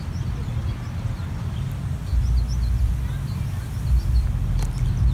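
Wind rumbling on the microphone, with small birds chirping in short scattered notes.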